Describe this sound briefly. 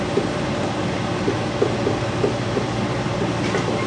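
Marker writing on a whiteboard: a string of short, faint squeaks and taps, over a steady room hum.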